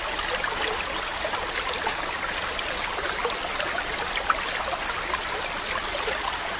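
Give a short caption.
River water flowing steadily: an even, continuous wash of running water with fine flickers of small splashes and trickles.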